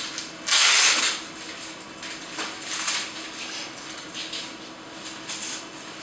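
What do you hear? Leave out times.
Handling noise from X-ray positioning straps and lead protective gear.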